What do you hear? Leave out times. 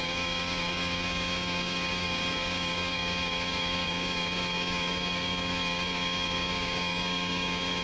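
HobbyZone Champ ultra-micro plane's 3000kV brushless outrunner motor and propeller whining steadily at constant throttle, heard from a camera on board the plane with a rush of air noise.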